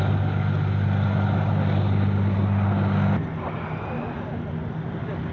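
A vehicle engine running with a steady low drone that stops abruptly at a cut about three seconds in. A quieter, fainter engine rumble follows.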